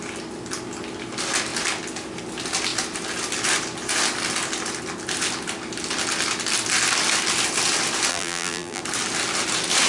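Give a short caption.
Plastic zip bag and Ritz cracker sleeve crinkling as the crackers are handled and crushed.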